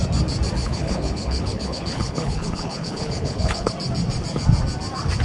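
Cicadas shrilling in a fast, even pulse, several beats a second, over low thumps and rumble from footsteps and wind on the microphone.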